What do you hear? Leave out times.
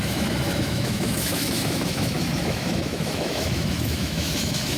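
Wagons of a long freight train rolling past close by: a steady loud rumble of wheels clattering over the rail joints, with a brief high wheel squeal now and then.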